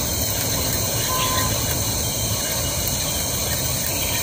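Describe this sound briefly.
Steady night-time chorus of crickets and other insects, an even high-pitched trilling.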